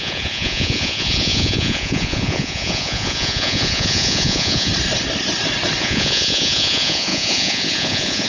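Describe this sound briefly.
Small saddle-tank steam locomotive drawing a passenger train into the station, growing steadily louder as it approaches.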